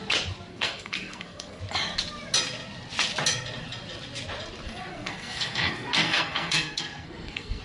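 Scattered sharp clicks and snaps from handled metal scissors, with rustling of cut alugbati (Malabar spinach) stems and leaves between them.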